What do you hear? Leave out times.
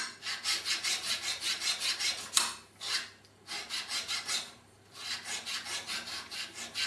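A steel card scraper's edge is rubbed back and forth along a bastard file clamped in a vise, with quick, even rasping strokes. This is the jointing and squaring of the scraper's long edge before sharpening. The strokes come in long runs.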